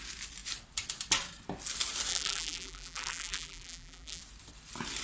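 A sheet of gold craft foil crinkling and rustling as it is handled and rubbed down by hand onto a glued surface, with a few sharper crackles.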